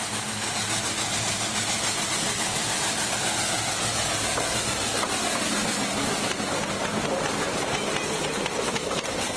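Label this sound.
steam train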